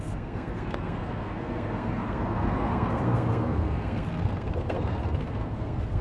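A car driving past on a city street, its tyre and engine noise swelling to a peak about halfway through and then easing off.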